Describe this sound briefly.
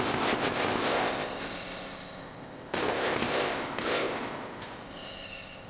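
Consumer fireworks going off in a dense barrage of bangs and crackling, with several whistles falling in pitch.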